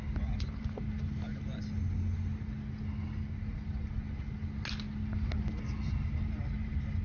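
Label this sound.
catcher's mitt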